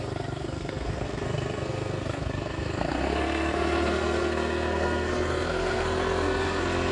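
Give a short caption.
Minibike's small engine running while being ridden.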